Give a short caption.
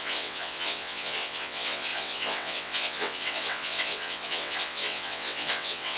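Several mechanical pendulum cuckoo clocks ticking together out of step, a dense, uneven patter of faint ticks.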